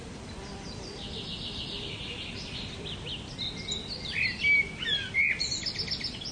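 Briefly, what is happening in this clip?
Wetland birds singing over steady wind noise.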